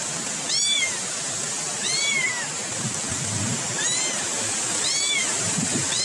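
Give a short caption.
A cat mewing over and over.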